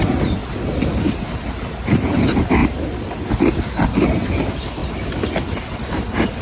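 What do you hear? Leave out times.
Kitchen knife cutting through the spiny rind of a ripe gac fruit: faint, scattered crunches and clicks as the blade is worked around the fruit, over a steady high-pitched background tone.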